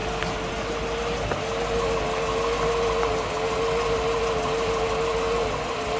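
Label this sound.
engine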